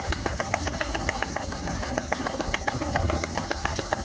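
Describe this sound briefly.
Motor-driven sand sieve shaking fast.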